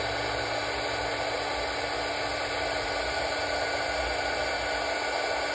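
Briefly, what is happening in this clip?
Embossing heat tool running steadily, a fan hiss with a faint motor whine, melting silver embossing powder.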